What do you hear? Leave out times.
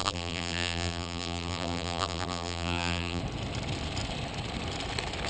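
Mountain bike descending fast on a gravel road: wind rushing over the camera microphone mixed with tyre noise on the gravel, with scattered clicks and rattles.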